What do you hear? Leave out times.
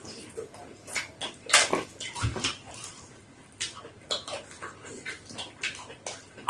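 Close-up eating sounds: wet chewing and mouth smacking of hand-mixed rice and dal, with crisp bites of papad, coming as short, irregular clicks and crackles.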